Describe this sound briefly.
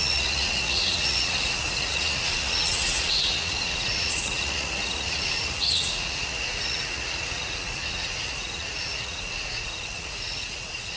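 Nature ambience of a steady, high cricket trill over a low rumble.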